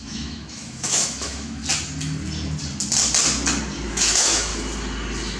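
Plastic packaging crinkling and rustling in irregular bursts as it is handled, over a low steady hum.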